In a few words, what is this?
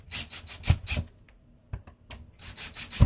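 cordless drill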